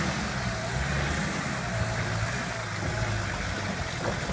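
Nissan Patrol's engine running steadily at low revs.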